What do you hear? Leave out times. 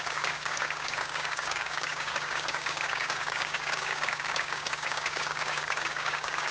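Audience applauding.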